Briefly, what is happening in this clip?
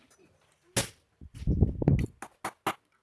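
A hammer striking the wooden frame of a sofa base in an irregular run of sharp knocks, some heavy and thudding, bunched into two quick clusters.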